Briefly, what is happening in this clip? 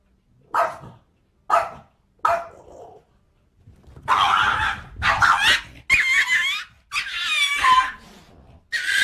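Dogs barking.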